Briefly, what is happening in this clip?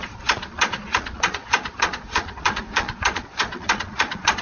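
A 1930s Fordson tractor's engine being hand-cranked on a cold start.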